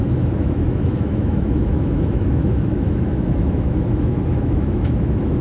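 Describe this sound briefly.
Steady cabin noise of an Airbus A320-214 in flight, the drone of its CFM56 turbofans and the airflow over the fuselage heard from a window seat, with faint steady tones riding on it.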